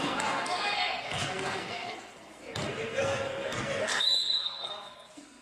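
A basketball bouncing on a hardwood-style gym floor as a player dribbles up the court, with echoing voices around it. About four seconds in, a referee's whistle gives one short, high blast to stop play for a call.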